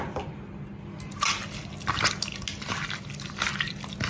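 Raw peeled prawns being squeezed and mixed by hand with turmeric and salt in a steel bowl: irregular wet squishing and small clicks, beginning about a second in.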